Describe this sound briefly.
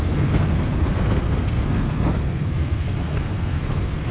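Wind rushing over the microphone of a camera riding along on a moving bicycle: loud, steady noise, heaviest in the bass, with no break.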